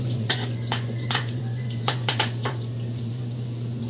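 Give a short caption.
A metal spatula scrapes and knocks against a wok as chopped pieces are stir-fried in sizzling oil.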